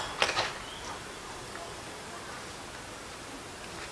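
A few light plastic clicks about half a second in as a clamp-on handle is worked onto a drone's body, then faint background.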